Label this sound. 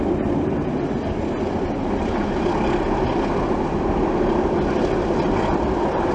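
train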